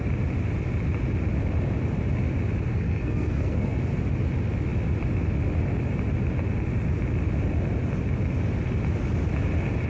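Wind blowing on the microphone: a steady low rumbling noise.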